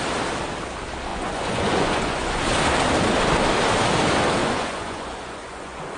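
A rushing noise like surf, with no distinct tones. It swells about two and a half seconds in and fades toward the end.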